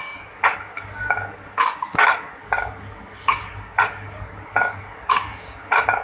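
Cashews, almonds and pistachios dropped by hand into a stainless steel mixer-grinder jar: a string of irregular clinks and ticks, some ringing briefly off the steel.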